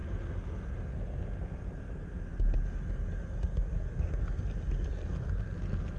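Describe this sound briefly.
HO-scale model train rolling along the track with an on-board camera: a steady low rumble from the wheels on the rails with a faint steady high hum over it. Several sharper knocks and jolts come through at intervals.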